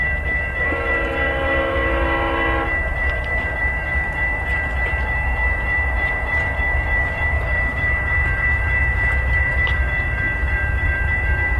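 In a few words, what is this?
locomotive horn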